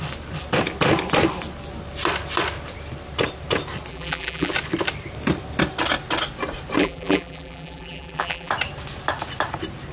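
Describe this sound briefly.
Cleaver chopping pumpkin.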